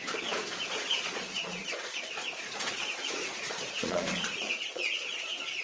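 A flock of young chicks peeping continuously: many short, high, falling peeps overlapping one another.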